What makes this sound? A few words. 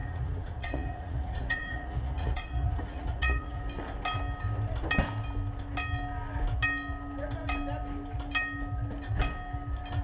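crossing bell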